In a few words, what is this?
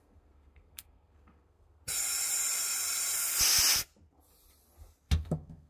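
sandblaster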